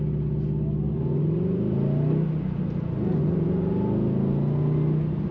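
Subaru WRX STI's turbocharged flat-four through an AWE Touring exhaust, accelerating under way: the engine note climbs, drops at a gear change about two and a half seconds in, then climbs again and levels off near the end.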